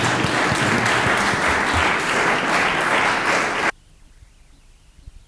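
Audience applauding, cut off suddenly about three and a half seconds in.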